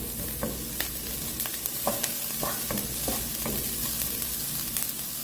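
Chopped onion and garlic sizzling in olive oil in a non-stick frying pan, a steady hiss with a wooden spoon stirring and scraping against the pan in a series of short strokes.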